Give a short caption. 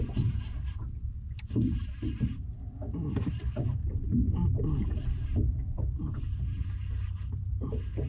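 Water lapping and slapping against the hull of a small boat, with irregular knocks over a steady low rumble.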